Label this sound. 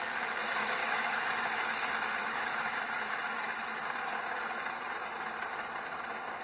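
jet engine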